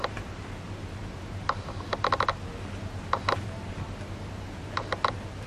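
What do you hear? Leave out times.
Camera lens autofocus motor ticking in about a dozen short bursts of rapid clicks as it hunts for focus, over a faint steady hum.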